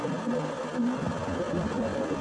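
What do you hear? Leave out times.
Scuba divers' exhaled bubbles gurgling underwater, recorded through the camera housing: a continuous, uneven burble.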